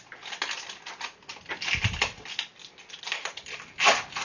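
Plastic blind-bag wrapping from an L.O.L. Surprise ball crinkling and crackling in a child's hands as it is worked open, with a dull bump about two seconds in and the loudest crackle about four seconds in.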